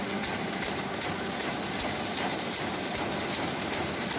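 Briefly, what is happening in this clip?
1976 W+H Matador S flat/satchel paper bag making machine running at production speed.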